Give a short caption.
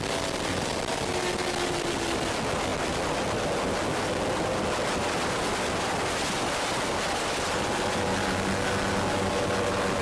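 Kawasaki Ninja 300's parallel-twin engine running hard at racing speed, heard from on board the bike with steady wind and road noise. The engine note climbs slowly through each gear and drops at the gear changes, several times.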